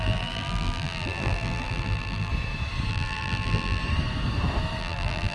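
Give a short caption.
Electric fishing reel's motor whining steadily as it winds the line in, its pitch wavering briefly a few times as the load changes, over a constant low rumble.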